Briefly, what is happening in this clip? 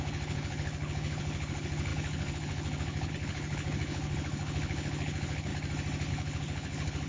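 Large band sawmill running steadily with its blade cutting a long slab from a teak log, a continuous machine drone.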